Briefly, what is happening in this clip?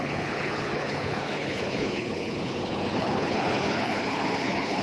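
A grain thresher driven by a New Holland 640 tractor, running steadily at work: a loud, even machine noise with no break.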